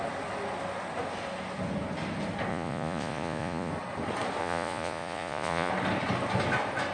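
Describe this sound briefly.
Komatsu PC200 crawler excavator's diesel engine running steadily at working revs while it swings and digs.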